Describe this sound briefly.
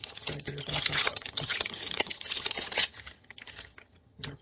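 Plastic wrapper of a Topps baseball card pack crinkling in the hands and being torn open at its crimped seam.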